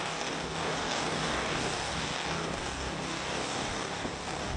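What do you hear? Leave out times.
Motorcycle engine running at riding speed under steady wind and road noise on the helmet or bike microphone.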